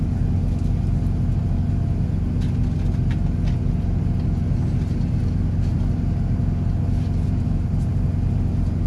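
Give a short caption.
Steady low drone of a semi-truck's diesel engine idling, heard from inside the cab.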